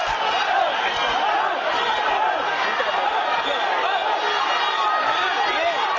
Sec., Zhongshan N. Rd., Zhongshan Dist. - Protest and confrontation
Police are working with protesting students confrontation, Sony ECM-MS907, Sony Hi-MD MZ-RH1